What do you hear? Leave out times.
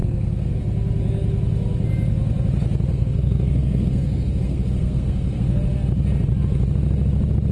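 Touring motorcycle's engine running under way, a steady low rumble picked up by a camera mounted on the bike.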